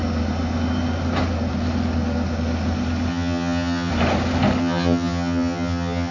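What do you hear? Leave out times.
Hyundai crawler excavator's diesel engine running steadily with a constant hum.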